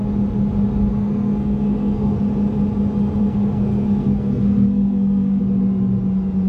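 Cabin noise of a Boeing 717 taxiing, its two rear-mounted Rolls-Royce BR715 turbofans at idle: a steady loud drone with a strong low hum and fainter whines above it. The hum dips slightly in pitch about four and a half seconds in.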